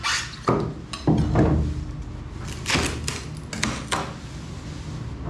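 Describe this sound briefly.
Hand tool chipping and prying fiberglass and foam off an overhead hull surface: a run of sharp, irregular knocks and cracks in quick clusters, over a low steady hum.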